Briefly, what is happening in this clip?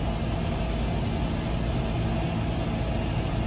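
Cessna 172S's four-cylinder Lycoming engine and propeller running steadily on final approach, heard from inside the cockpit, a constant low drone with an even rush of noise over it.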